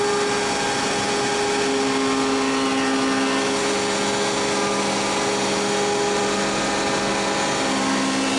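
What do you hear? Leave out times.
ABA surface grinding machine running with a steady machine hum made of several held tones.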